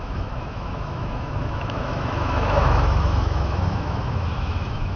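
Street ambience with a motor scooter's engine approaching, over a steady low rumble; the engine sound swells about halfway through.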